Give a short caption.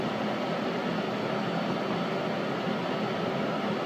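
Steady hum and hiss inside a subway car, the car's ventilation fans and equipment running evenly.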